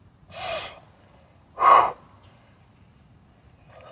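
A man breathing hard from the exertion of heavy one-arm kettlebell pressing: two loud, breathy gasps about a second apart, the second much louder.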